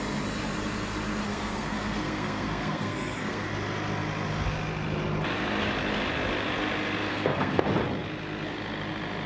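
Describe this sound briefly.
Wood-Mizer LT70 band sawmill running steadily while its blade cuts through a log.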